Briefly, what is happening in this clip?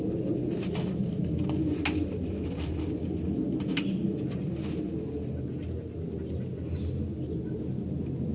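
Hens in nest boxes clucking now and then, faintly, with scattered light clicks, over a steady low rumble.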